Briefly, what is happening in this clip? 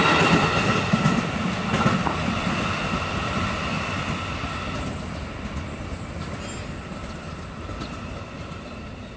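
KRL electric commuter train rolling away on its rails, its wheels giving a steady high squeal over the rumble.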